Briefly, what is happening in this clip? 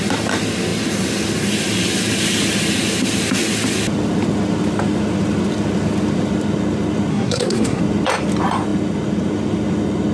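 Ground turkey sizzling in a hot nonstick frying pan, the hiss starting suddenly as the meat goes in, with occasional knocks of a wooden spatula against the pan.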